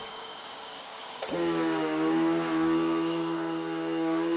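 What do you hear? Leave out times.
Eureka Maxima upright vacuum cleaner running with a steady hum and a thin high tone.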